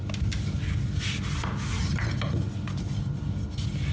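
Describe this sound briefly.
Long thin wooden rolling pin (oklava) rolling and rubbing thin yufka dough over a granite countertop.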